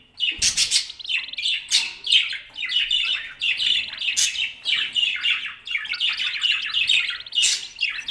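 Budgerigar warbling: fast, continuous chirping and chatter. A short low knock comes just under half a second in.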